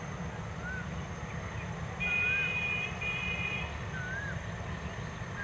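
Outdoor ambience: a steady low rumble with four short rising-and-falling whistles spread through it, and a loud high steady tone in two parts, a long one then a shorter a half, about one and a half seconds in.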